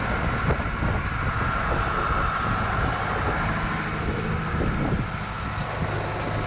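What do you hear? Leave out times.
Case tractor's diesel engine running steadily under load while pulling a rotary hay rake through cut hay.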